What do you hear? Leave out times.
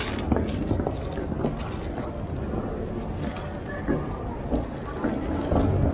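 Busy pedestrian street ambience: indistinct chatter of passers-by over a low steady rumble, with scattered footsteps and small knocks on the paving.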